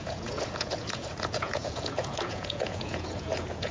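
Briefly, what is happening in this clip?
Husky eating from a stainless steel bowl of dry kibble mixed with chicken and fish: faint, irregular chewing and crunching clicks.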